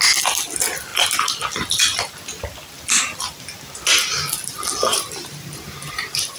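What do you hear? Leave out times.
Roast turkey meat being torn apart by hand and chewed close up, with irregular wet smacks and clicks.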